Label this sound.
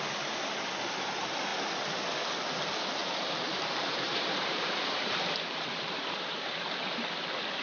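stream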